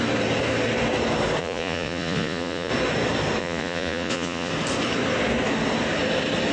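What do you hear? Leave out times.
Dyson upright vacuum cleaner running on thick carpet: a steady whir of motor and brush bar that swells and eases with each push-and-pull stroke.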